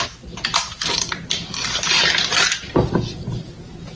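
Margarine being unwrapped and handled over a stainless steel pan: faint crinkling of the wrapper with small clicks, and one soft knock about three seconds in.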